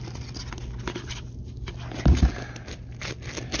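Hands squeezing and pulling apart a bead-filled slime, giving scattered small crackles and clicks, with one loud thump a little past two seconds in.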